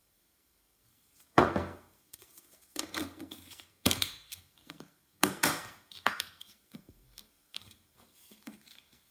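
A plastic lid being pressed down and snapped onto a round plastic tub of marinating meat, sealing it. About nine sharp knocks and snaps come at uneven intervals, the loudest about one and a half seconds in.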